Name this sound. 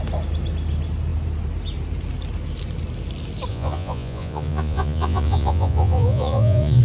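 chicken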